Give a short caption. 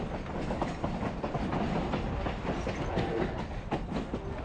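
Durango & Silverton narrow-gauge train rolling along the track: a steady rumble of wheels on rail with a running clatter of sharp clicks.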